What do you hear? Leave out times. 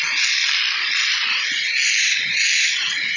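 Shark handheld vacuum running with its crevice tool on carpet: a steady high-pitched whine and hiss, with scattered ticks and crackles as the nozzle sucks up glitter and grit.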